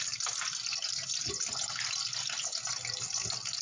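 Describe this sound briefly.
Vegetable spring rolls frying in hot oil in a metal pot, a steady dense sizzle and crackle.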